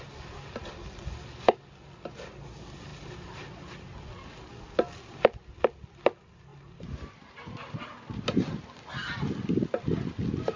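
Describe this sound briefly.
A wooden spatula stirring and scraping fried rice around a large metal wok.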